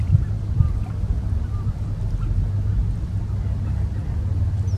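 Waterbirds on the lake calling: a few short calls in the first half and a higher one near the end, over a steady low rumble.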